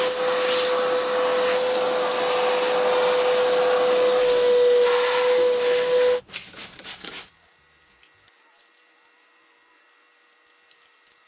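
Shop vacuum running with a steady whine, sucking heavy dirt off an engine; it cuts off about six seconds in, followed by a few light knocks.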